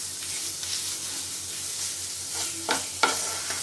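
Wooden spatula stirring and scraping khoya as it roasts in a nonstick frying pan, over a faint steady sizzle. Near the end, two sharp knocks of the spatula against the pan, a fraction of a second apart.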